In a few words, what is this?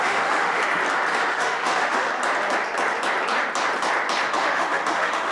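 applause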